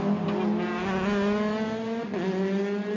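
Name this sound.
rally car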